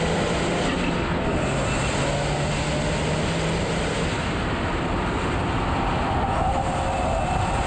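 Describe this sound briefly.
Ford Focus RS's turbocharged 2.3-litre four-cylinder, fitted with a Borla ATAK exhaust, pulling hard at track speed, its note rising and falling through the gears over heavy wind and tyre noise.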